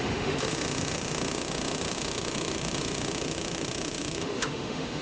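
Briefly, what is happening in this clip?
The newly replaced inducer fan motor of an 80% ICP gas furnace running steadily with a whirring rush of air during the furnace's start-up sequence.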